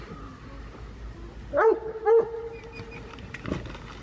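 A dog barking twice in quick succession, about two seconds in.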